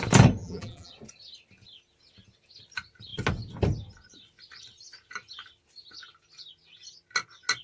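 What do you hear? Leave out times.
Metal parts of a mini lathe being handled on a workbench.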